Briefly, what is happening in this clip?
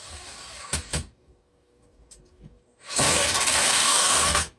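Cordless drill-driver driving construction screws into old, dry wood framing.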